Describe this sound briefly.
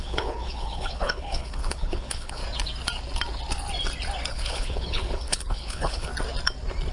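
Utensils clicking and clinking against cookware and dishes, many short sharp knocks in an uneven patter.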